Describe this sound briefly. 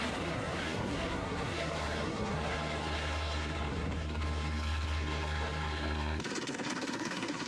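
UH-60 Black Hawk helicopter's twin turboshaft engines and main rotor running loud as it hovers and flies low overhead.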